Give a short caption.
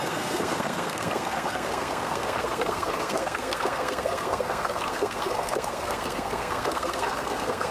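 Small mountain creek running over rocks, a steady rush of flowing water.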